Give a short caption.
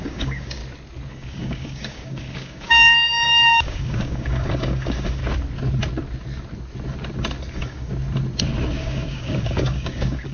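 Mountain bike rolling fast down a dirt forest trail: a steady low wind rumble on the camera's microphone, with rattling and clicks from the bike over the rough ground.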